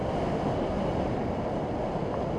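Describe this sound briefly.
Rushing wind buffeting the microphone of a camera mounted on a hang glider in flight, a steady roar of airflow.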